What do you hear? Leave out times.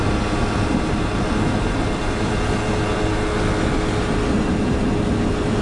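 Simson 50 cc single-cylinder two-stroke moped engine running while riding.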